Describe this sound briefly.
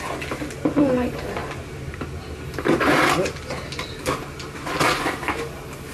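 A delivered package being opened by hand: irregular rustles, rips and knocks of cardboard and packaging.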